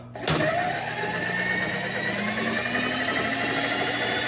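Table power feed motor on a manual milling machine, driving the table across. It switches on with a click about half a second in, then runs with a steady whine that rises slightly in pitch.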